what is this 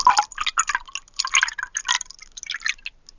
Water gently being poured into a mug
aqua, bottle, filling, fluid, Liquid, pour, pouring, splash, stream, trickle, water